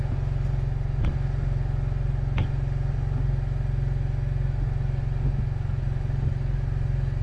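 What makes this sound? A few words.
boat engine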